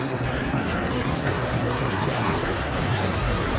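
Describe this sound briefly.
Steady hiss of heavy rain.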